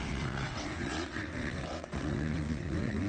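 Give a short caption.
Several motocross dirt bikes riding around the track, their engines revving up and down without a break. The overlapping engine notes rise and fall as the riders accelerate and back off.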